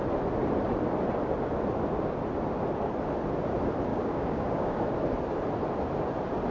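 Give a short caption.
Steady rushing cabin noise of a light aircraft in cruise flight: engine and airflow blended into an even hiss with only slight slow swells.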